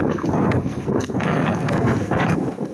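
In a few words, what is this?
footsteps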